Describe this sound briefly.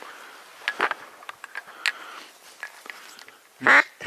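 Loud duck quacking.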